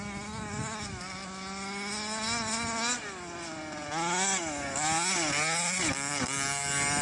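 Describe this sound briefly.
HPI Baja 5B 1/5-scale RC buggy's small two-stroke petrol engine revving up and down again and again as it is driven over dirt.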